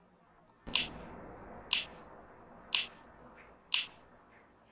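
Earbud latency-test app's test click, played through true wireless earbuds, sounding five times at a steady one-second rhythm: sharp, short clicks. A low rushing noise rises under the first click and fades by the third.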